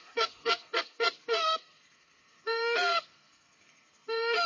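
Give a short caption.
Canada goose call blown by a hunter: a quick run of short clucks.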